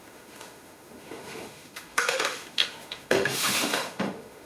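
Plates knocking and scraping on a metal tabletop: quiet at first, then a few sharp clinks about two seconds in and a longer, louder scrape about a second later.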